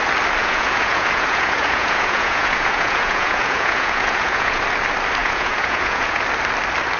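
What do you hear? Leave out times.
Sustained applause from a large audience, a dense steady clapping that holds at an even level throughout.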